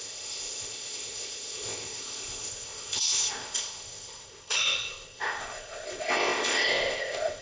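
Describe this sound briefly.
Steel spoon knocking and scraping against an aluminium cooking pot while stirring stuffed okra curry.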